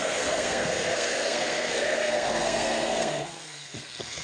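Vintage electric kitchen mixer running steadily, whisking eggs as rapeseed oil is streamed in to emulsify a mayonnaise; the motor winds down and stops about three and a half seconds in.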